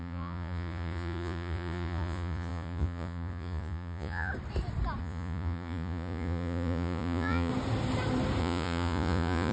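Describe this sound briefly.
Heavy work truck's engine running with a steady hum.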